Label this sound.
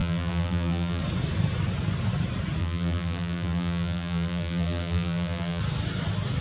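engine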